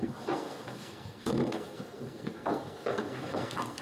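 Irregular knocks and clatter, about five sharp ones, from chairs and equipment being bumped and moved about.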